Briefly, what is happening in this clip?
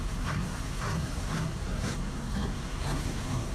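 Steam locomotive 3016 moving off from a standstill, hissing loudly as steam blows from its open cylinder drain cocks, with exhaust beats that come quicker as it gathers way.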